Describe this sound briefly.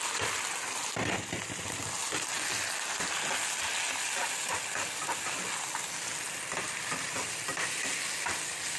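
Chopped meat and tomato frying with a steady sizzle in a pan, while a metal slotted spatula stirs them, clicking and scraping against the pan many times.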